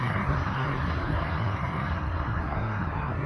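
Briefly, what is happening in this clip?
Steady road-traffic noise: car engines running with a low hum and a continuous rumbling hiss of traffic.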